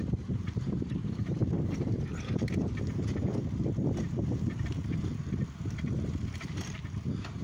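Wind buffeting the microphone of a camera carried on a moving bicycle: a loud, uneven low rumble, with scattered small clicks and rattles over it.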